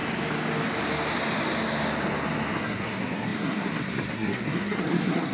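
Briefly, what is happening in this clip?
KAI CC201 diesel-electric locomotive passing close by.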